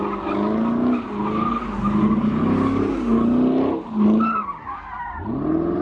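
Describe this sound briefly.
A car drifting: its engine revs up and down over and over while the tires squeal against the pavement.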